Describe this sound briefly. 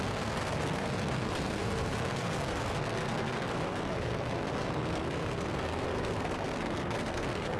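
Space Shuttle Discovery's rocket engines and solid rocket boosters during ascent.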